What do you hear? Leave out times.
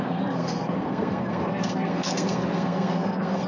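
Class 185 diesel multiple unit heard from inside the carriage while under way: its underfloor Cummins diesel engine gives a steady low hum, with running noise and occasional sharp clicks from the wheels and track.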